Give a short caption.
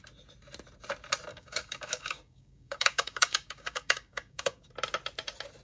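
Rapid, irregular clicking and tapping of small screws, hand tools and plastic fan housing parts being handled and fitted, in bursts with short pauses, over a faint steady low hum.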